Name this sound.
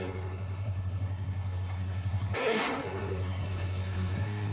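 train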